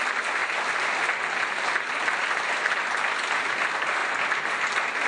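Audience applauding steadily: many hands clapping in a dense, continuous patter.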